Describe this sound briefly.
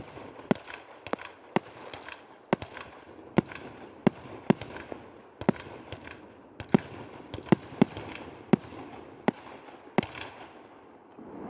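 Fireworks going off in quick succession.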